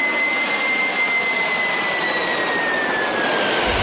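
Jet airliner engine noise from a Boeing 767-300: a steady rush with a high whine that slides a little lower in pitch. A deep rumble sets in just before the end.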